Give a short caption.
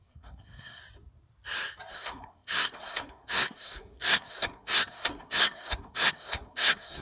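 A Field Marshall single-cylinder diesel tractor being turned over by hand crank.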